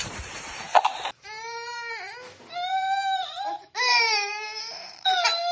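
A short burst of noise with a sharp knock, then a baby crying in a run of long wails, each under a second with short breaks between. The talking cactus toy, which records and repeats what it hears, echoes the crying back.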